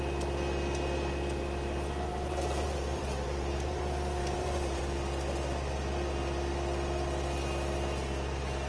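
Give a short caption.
Gehl 4625SX skid steer and its hydraulic brush cutter running steadily.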